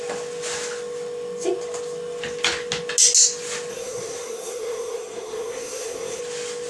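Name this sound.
clicker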